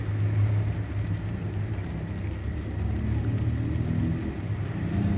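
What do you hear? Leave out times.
Clay tagine of kefta and potatoes in sauce simmering on the stove, over a steady low rumble.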